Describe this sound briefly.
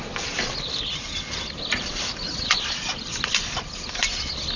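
Small birds chirping in quick repeated falling notes over a steady high whine.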